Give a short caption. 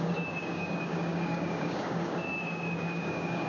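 Prize claw machine running as its claw moves down onto a plush toy.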